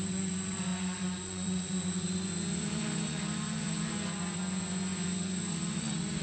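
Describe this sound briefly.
Homemade quadcopter's electric motors and propellers buzzing in flight, the pitch wavering up and down as it manoeuvres, with a steady high whine above.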